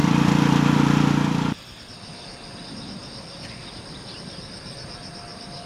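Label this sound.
tracked carrier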